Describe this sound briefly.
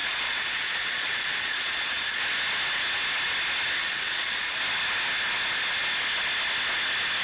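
Steady hiss with a faint, constant high-pitched whine underneath, unchanged throughout, picked up by the camera riding on an electric RC drift car.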